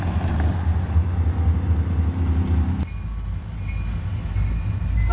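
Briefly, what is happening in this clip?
Diesel freight locomotive sounding its multi-chime air horn in the grade-crossing pattern: two long blasts, a short one and a long one, over the steady low rumble of the diesel engines as the train draws close.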